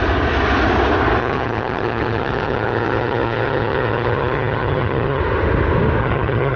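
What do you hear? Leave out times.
Airliner coming in to land, its engine noise building steadily to a peak as it passes close by, with a whine that falls in pitch as it goes past.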